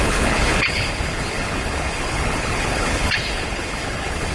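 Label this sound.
woodpecker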